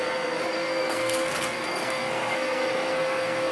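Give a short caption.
Dyson upright vacuum cleaner switched on.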